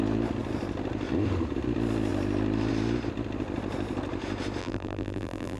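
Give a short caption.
Kawasaki ZX-9R inline-four engine running as the bike rolls away at low speed.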